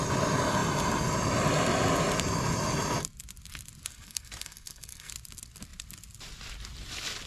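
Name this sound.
propane torch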